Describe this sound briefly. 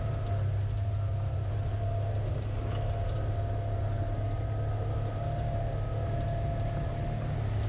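Polaris General UTV's engine running steadily under way, its low drone shifting in pitch as the throttle changes, with a thinner high whine that comes and goes.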